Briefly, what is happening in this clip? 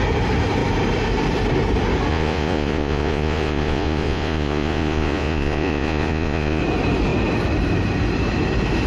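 R160 subway car running between stations, heard from inside the car.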